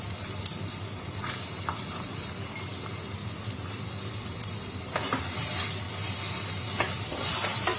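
Onions, tomatoes and freshly added coconut pieces frying in oil in a clay pot, with a steady sizzle. From about five seconds in, a spatula stirs the pan in repeated louder scraping strokes.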